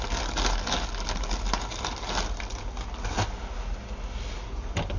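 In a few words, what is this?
hand tools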